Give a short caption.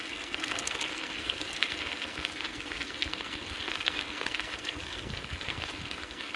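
Wheels of a dryland dog rig rolling over a dirt trail behind a running two-dog team: a steady mechanical hum with constant small clicks and rattles.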